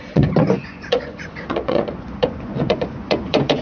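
Metal corner-steady winder handle clicking and clinking against the steady's spindle as it is fitted on and turned: a scatter of sharp knocks, several close together near the end.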